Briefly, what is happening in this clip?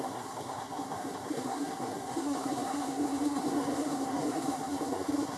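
Boxford lathe running steadily under power, its spindle and drive giving an even mechanical hum with a steady tone.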